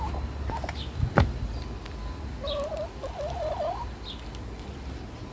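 Two wavering animal calls, each a little over a second long, one at the start and one about two and a half seconds in, with a single sharp knock between them.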